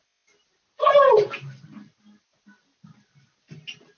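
A short, high-pitched "woo" whoop of exertion about a second in, falling in pitch. Faint soft taps of a soccer ball being worked back and forth by the feet run underneath.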